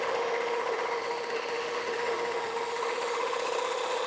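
WEN 3921 16-inch scroll saw running steadily, its blade stroking up and down as it makes an interior cut through a thin wooden board.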